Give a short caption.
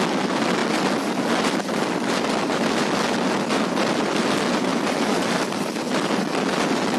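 A passenger train running at speed, heard from an open door or window: steady wheel-and-rail running noise mixed with wind buffeting the microphone.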